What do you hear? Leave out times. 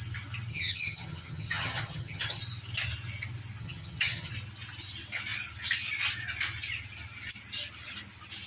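Steady high-pitched insect drone, with short falling chirps and scattered crunching clicks from cats chewing dry kibble.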